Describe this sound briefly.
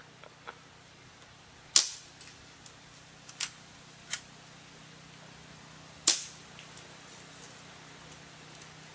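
Daisy PowerLine 1200 CO2 BB pistol firing: a string of sharp pops, irregularly spaced.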